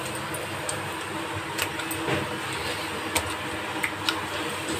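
Hands rubbing turmeric, salt and chilli into raw fish in a steel plate: soft wet handling with about half a dozen scattered light clicks and taps over a steady low hum.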